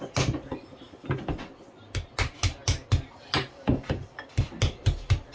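Wooden paddle slapping a block of clay to square it up for a kurinuki box, in a series of sharp smacks. Two hard blows come near the start, then a quicker run of about four a second from about two seconds in.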